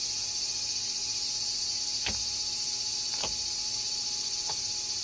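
Kitchen knife knocking lightly on a cutting board a few times as a small fish is gutted for filleting, over a steady high-pitched hiss.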